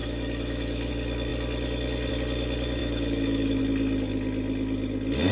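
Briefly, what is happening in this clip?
Toyota GR Supra MK5's B58 turbocharged inline-six, with an Autowerke high-flow catted downpipe and the stock active exhaust, heard at the tailpipes. It idles steadily just after starting.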